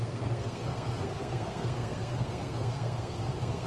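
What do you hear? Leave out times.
River water rushing over a concrete weir: a loud, steady, unbroken rushing noise.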